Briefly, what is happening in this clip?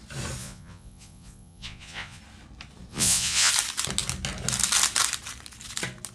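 Strip of sealed plastic diamond-painting drill bags crinkling as it is handled.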